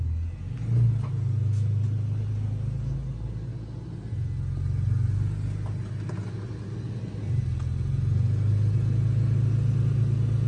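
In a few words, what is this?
car engine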